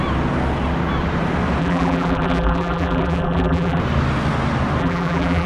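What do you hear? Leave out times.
Recorded road-traffic ambience: a steady mix of car and truck engines with passing traffic.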